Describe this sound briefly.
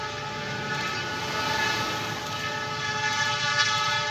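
Horn of a CC206 diesel locomotive hauling a loaded cement train.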